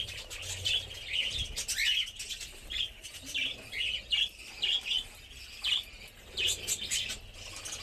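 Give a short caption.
A flock of budgerigars chattering continuously: a dense, busy mix of chirps, warbles and rapid clicking calls.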